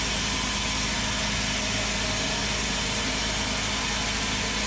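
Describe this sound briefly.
Sawmill log band saw running steadily as it rips a long teak log: a constant machine hum with the even hiss of the blade cutting through the wood.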